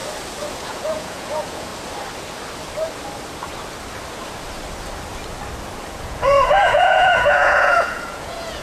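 A rooster crowing once, a single call about a second and a half long, near the end. A few faint short calls come before it.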